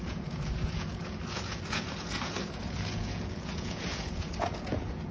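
Soft rustling and light handling noise of a fabric frock being lifted and spread out by hand, with scattered small clicks.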